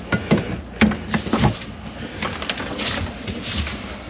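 Scattered light knocks and clicks at irregular intervals, from tools and sink drain fittings being handled during work on a plugged kitchen sink drain.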